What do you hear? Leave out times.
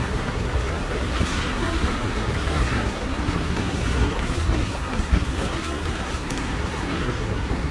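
Loaded crude-oil tank cars of a freight train rolling past, a steady rumble with the wheels clicking over rail joints.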